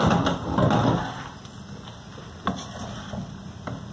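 Wooden spatula stirring and scraping through cooked rice in a nonstick frying pan: two scraping strokes in the first second and a half, then a couple of light taps against the pan.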